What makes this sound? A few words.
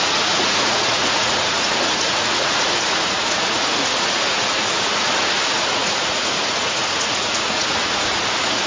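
rain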